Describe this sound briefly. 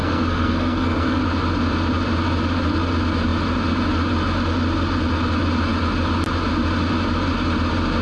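Light aircraft's engine and propeller droning steadily, heard from inside the cabin: a strong low hum under an even rushing noise, unchanging throughout.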